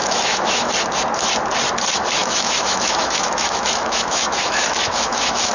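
Paintbrush scrubbing stucco patch coating onto a rough, textured stucco column in quick repeated back-and-forth strokes, several a second: bristles rasping over the sandy surface to blend in a patch.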